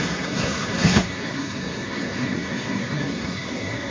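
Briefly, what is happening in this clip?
Industrial sewing machine stitching three layers of waistcoat fabric together.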